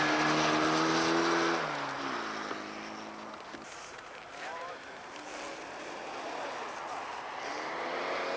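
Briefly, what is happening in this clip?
Rally car engines at high revs on a snow stage. One car's engine climbs in pitch and loudness.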